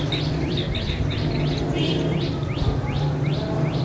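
Asian green bee-eater calling: a fast run of short rising chirps, about three a second, over a low steady hum.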